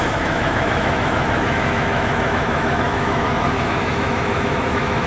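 Heavy diesel engine of a Kenworth W900L sleeper truck idling with a steady rumble.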